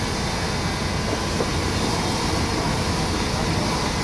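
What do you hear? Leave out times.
Fire engine running its water pump steadily, with the rushing of a hose jet spraying water on the fire.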